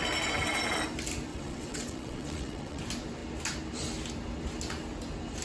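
Hand-twisted pepper mill grinding peppercorns: a denser rasp for about the first second, then faint, irregular grinding clicks.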